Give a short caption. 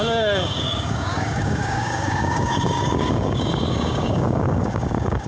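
Busy street traffic heard from a moving vehicle: steady engine and road noise.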